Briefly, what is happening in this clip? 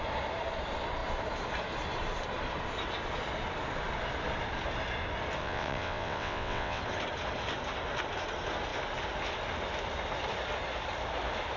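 Intermodal container freight train's wagons rolling along the track, wheels on rail making a steady, unbroken running noise.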